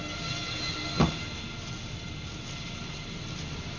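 Steady street traffic noise with a faint engine drone, and a single sharp knock about a second in.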